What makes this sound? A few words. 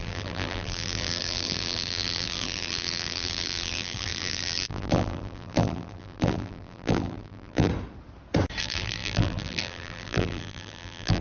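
drill and hammer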